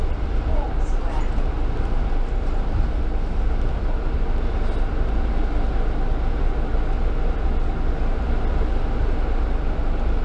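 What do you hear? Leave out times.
Engine and road noise inside a moving double-decker bus: a steady low rumble.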